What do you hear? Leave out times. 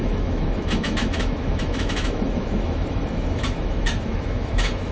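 Steady low rolling rumble of a Z2ABCMg passenger coach, heard from inside its compartment.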